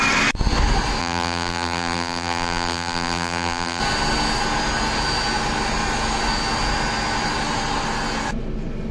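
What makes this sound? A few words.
motor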